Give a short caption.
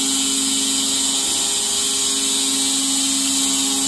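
Transmission pressure-control (T.P.C.) test bench running with an automatic transmission mounted, during a hydraulic pressure test.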